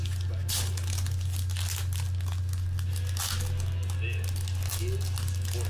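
A trading-card pack being slit and torn open, the wrapper crinkling, with four sharp ripping sounds spread over the few seconds. A steady low hum runs underneath.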